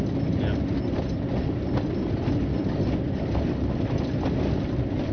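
Ram ProMaster camper van driving on a gravel road, heard from inside the cab: a steady rumble of tyres on gravel with light clicks and rattles. A squeak comes from the front driver's-side wheel, which the owner thinks might be a brake caliper.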